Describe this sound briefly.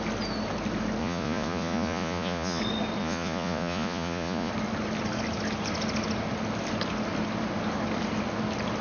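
Steady running, trickling water with a low steady hum under it, and a few short high chirps here and there.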